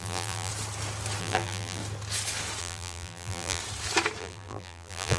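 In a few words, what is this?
clatter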